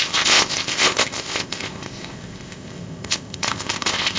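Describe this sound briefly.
Prizm football card packs being opened and handled.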